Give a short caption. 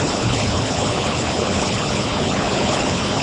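Steady, dense running noise of an automatic edible-oil bottle filling line: conveyors and pneumatic machinery working together.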